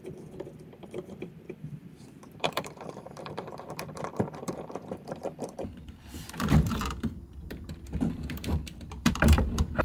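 Screwdriver backing out the screws of a wood-framed wall control panel: a run of small clicks and scrapes. Two louder knocks past the middle as the panel is worked loose from the wall.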